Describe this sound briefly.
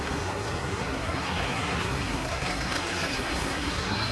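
Rail service train running with a steady low rumble that slowly fades away.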